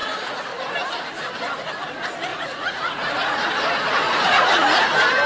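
Studio audience laughing and chuckling, dipping and then swelling again near the end.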